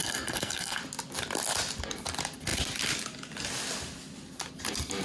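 Cellophane trading-card pack wrappers crinkling as cards and packs are handled, in irregular crackles that ease off for a moment a little past the middle.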